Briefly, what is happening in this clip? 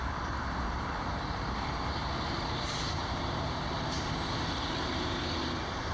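Steady road traffic noise.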